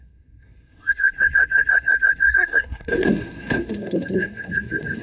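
A rapid run of about a dozen high chirps from a bird, then racing pigeons cooing low with scuffing and clicks, while a fainter run of the same chirps repeats near the end.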